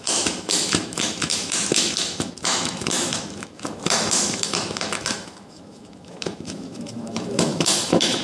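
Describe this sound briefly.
Crinkling and crackling of a plastic wrapper being torn off a toy-and-candy egg by hand, with clicks of the hard plastic egg shell and a foil lid being peeled back. It comes in bursts of rapid crackles separated by short quiet pauses.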